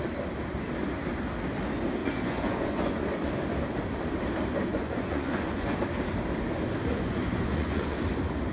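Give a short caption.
Freight train cars, mostly tank cars, rolling past: a steady rumble and clatter of steel wheels on the rails, with a few short sharp high-pitched noises from the wheels now and then.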